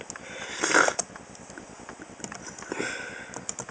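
Scattered, light key taps on a laptop keyboard, with two short breath sounds at the microphone, about a second in and near three seconds.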